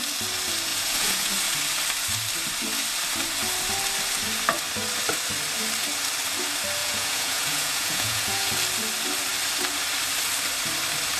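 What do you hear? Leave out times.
Food sizzling steadily as it is stir-fried in a frying pan, with a few light taps of a utensil.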